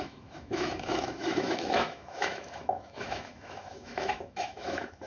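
Hard plastic toy parts knocking and rubbing as a round plastic tabletop is fitted and turned on its plastic stand: a string of light clicks and scrapes, with one louder knock about one and a half seconds in.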